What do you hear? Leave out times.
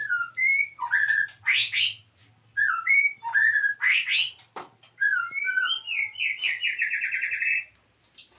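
White-rumped shama singing a varied run of short whistled phrases, chirps and a rattling trill, with hardly a pause; the male is in breeding condition and calling for a mate.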